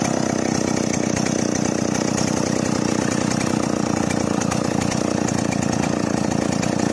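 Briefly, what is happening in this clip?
Newly assembled two-stroke chainsaw engine running on test, idling while its carburettor screws are being adjusted.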